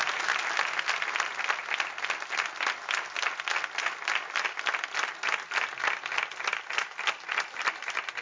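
Audience applauding, a dense steady clapping that thins out slightly near the end and stops just before it closes.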